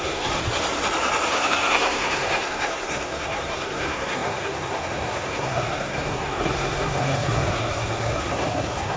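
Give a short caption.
O gauge model train, a Gresley A3 locomotive hauling a rake of coaches, running along garden-railway track with the steady rolling clatter of its wheels on the rails.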